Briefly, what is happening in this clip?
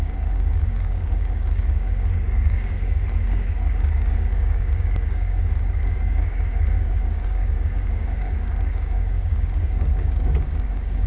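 Peugeot 205 XS's four-cylinder petrol engine idling steadily while the car sits still, heard from inside the cabin as a low, even rumble.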